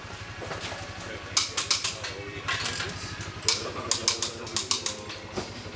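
An engine idling steadily with a low, fast, even pulse. Scattered sharp clicks and knocks sound over it.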